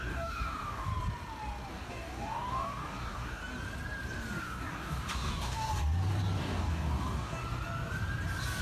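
Emergency vehicle siren on a slow wail, its pitch rising and falling about once every four seconds. A brief low rumble comes about six seconds in.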